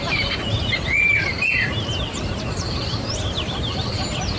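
Many small birds chirping and twittering together over a faint steady high trill, with two louder calls between one and two seconds in.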